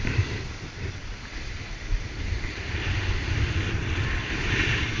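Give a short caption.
Skis sliding over packed snow, with the edges scraping in swells of hiss at each turn, over wind rushing on the microphone.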